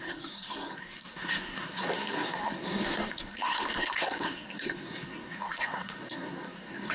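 Water dripping and splashing lightly at the river's surface in irregular small drops, busier about one and a half to four and a half seconds in.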